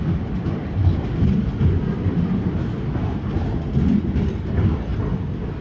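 Passenger coaches of an arriving express train rolling past close by. There is a steady low rumble, with the wheels knocking irregularly over the rail joints.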